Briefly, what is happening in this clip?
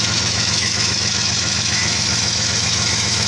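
Several diesel-electric freight locomotives of a Union Pacific manifest train running past at close range, their engines droning steadily over the rumble of wheels on rail, with a grade-crossing bell dinging regularly.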